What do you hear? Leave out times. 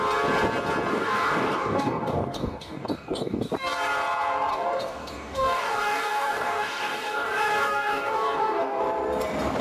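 Diesel freight locomotive's multi-chime air horn sounding for a grade crossing.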